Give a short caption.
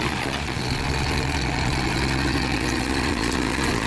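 Mahindra Yuvo 415 DI tractor's diesel engine idling just after being started.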